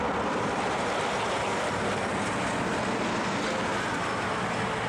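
Steady, loud road traffic noise: tyres and engines of cars going by on the road.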